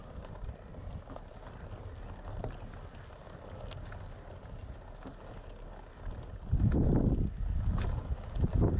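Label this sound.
wind noise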